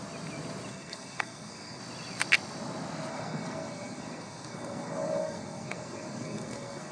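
Triumph parallel-twin motorcycle engine idling steadily through a single carburettor on an aluminium intake manifold, with a couple of sharp clicks about two and a half seconds in.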